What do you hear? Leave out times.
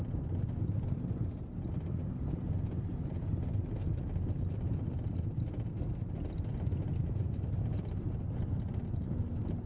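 Vehicle engine and tyre rumble heard from inside the cabin, steady and low, while driving a snow-packed road.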